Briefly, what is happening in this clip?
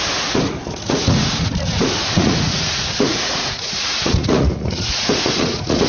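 Fireworks display at close range: a dense, near-continuous barrage of shell bursts, bangs and crackling with no gaps.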